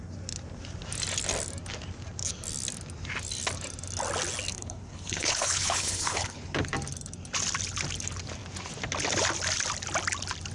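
Irregular clicks, knocks and scrapes of handling and fishing gear in a canoe.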